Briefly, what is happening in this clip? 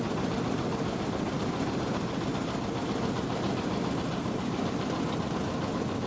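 Boat engine running steadily at an even pitch, a constant drone.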